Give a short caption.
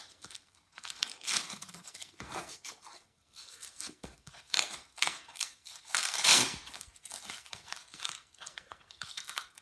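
Hook-and-loop (Velcro) straps of a FormFit walker boot being pulled tight and fastened: a series of short ripping rasps with rustling between them.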